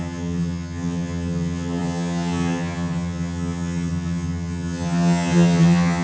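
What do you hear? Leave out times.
Lifted Jeep Wrangler's engine revving in repeated bursts as it crawls up a steep, rutted rock-and-clay trail. The revs rise and fall over and over.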